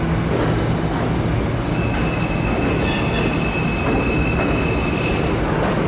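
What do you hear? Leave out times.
New York City Subway E train of R160 cars pulling into an underground station: a steady rumble that grows louder as the train nears.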